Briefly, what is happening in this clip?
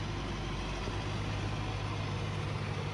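Loaded Hoa Mai log truck's diesel engine running steadily at low revs as the truck crawls forward, a steady low hum.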